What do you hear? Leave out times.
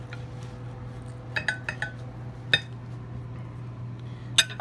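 Kitchen knife clinking and scraping against a ceramic plate while cutting through a toasted club sandwich.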